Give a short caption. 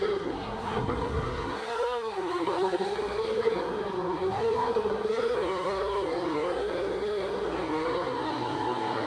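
Walkera Rodeo FPV quadcopter's brushless motors and propellers whining, the pitch rising and falling constantly with the throttle.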